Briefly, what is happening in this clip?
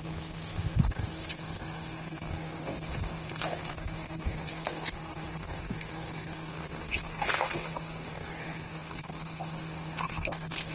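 Steady high-pitched drone of an insect chorus (crickets).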